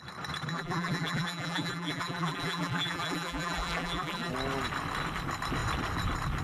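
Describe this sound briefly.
Wheelbarrow rolling over gravel.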